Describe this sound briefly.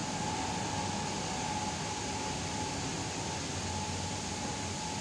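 Steady machine din of an electro-galvanized wire production line running, with many wires drawn over rollers and through the process tanks.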